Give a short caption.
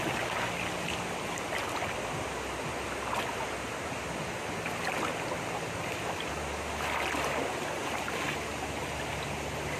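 Shallow rocky stream rushing steadily, with a few splashes as a person wades and crawls through the water.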